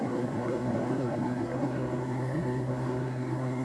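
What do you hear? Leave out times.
A steady low drone of several held tones over a noisy hum.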